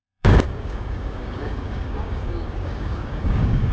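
After a moment of silence, a short loud thump about half a second in, then steady street ambience: a low rumble of traffic and wind on the microphone, with faint distant voices.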